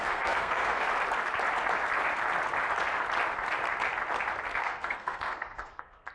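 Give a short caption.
Audience applauding.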